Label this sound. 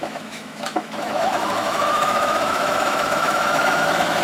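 sewing machine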